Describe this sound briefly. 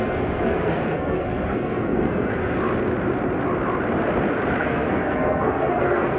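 RENFE diesel locomotive hauling a freight train, its engine running with a steady, loud drone as it approaches and draws up close past the listener.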